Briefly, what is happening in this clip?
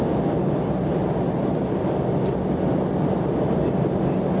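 Steady airliner cabin noise: the drone of the engines and rushing air, with a steady low hum underneath.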